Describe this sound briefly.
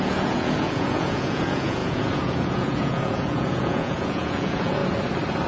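Steady engine and traffic noise: a Hitachi Zaxis 75 compact excavator's diesel engine running, with cars passing on the road close by.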